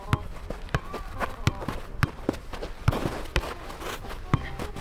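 A football being kicked and headed back and forth in the air: a quick series of sharp knocks on the ball, several a second, with footsteps and scuffs on artificial turf.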